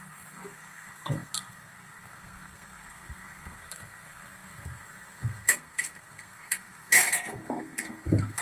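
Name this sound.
spoon in pan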